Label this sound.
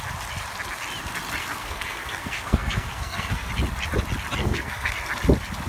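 duck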